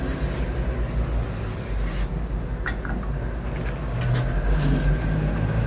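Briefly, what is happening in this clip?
Hand-pump tank sprayer misting coil cleaner onto air-conditioner filters.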